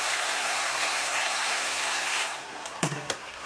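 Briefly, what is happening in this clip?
Rain pattering on tent fabric, with a few clicks and knocks from handling.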